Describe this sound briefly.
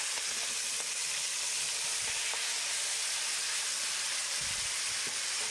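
Yogurt-marinated chicken pieces sizzling loudly as they go into hot mustard oil in a kadai and are stirred.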